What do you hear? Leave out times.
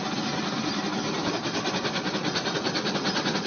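Two Rail King toy trains running on plastic track.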